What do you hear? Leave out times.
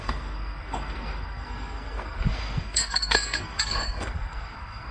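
A steady low machine hum.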